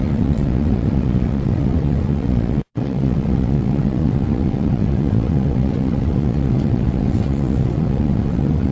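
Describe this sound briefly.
Steady rumble of a jet airliner's cabin noise in cruise flight: engine and airflow noise heavy in the low end.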